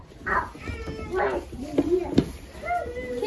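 Goat kids bleating in several short calls that bend in pitch.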